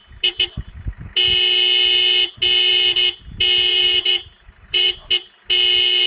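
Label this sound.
car horn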